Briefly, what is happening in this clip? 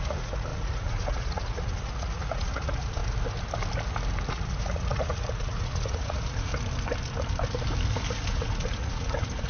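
Water trickling and pouring steadily into a small pond, with many small irregular splashes over a low steady rumble.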